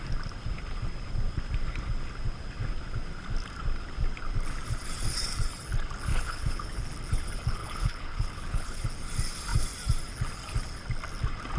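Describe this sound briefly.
Wind rumbling on the microphone in uneven gusts, over small waves lapping at a rocky shore.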